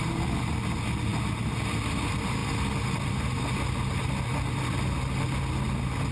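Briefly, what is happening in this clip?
Winged dirt-track sprint car's V8 engine running under way, heard from the cockpit.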